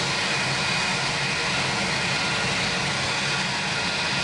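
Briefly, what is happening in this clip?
Jet engines of an Airbus A321 running at low thrust while it taxis and lines up on the runway: a steady rushing hum with a thin high whine held on top.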